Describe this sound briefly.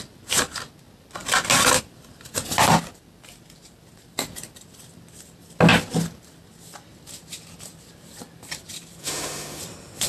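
A deck of oracle cards being shuffled and handled: a series of soft, irregular card flicks and riffles.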